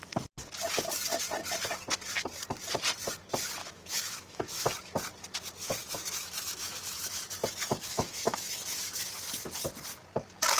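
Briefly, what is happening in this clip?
Plastering trowel scraping and tapping wet cement plaster onto a brick wall: a busy run of irregular scrapes and clicks.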